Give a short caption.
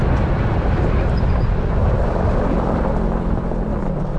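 An off-road 4x4's engine running steadily while its tyres roll over a dirt and gravel trail, heard from a hood-mounted camera.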